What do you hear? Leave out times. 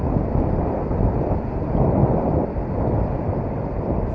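Wind buffeting the camera microphone over the rush of river rapids, with occasional thumps.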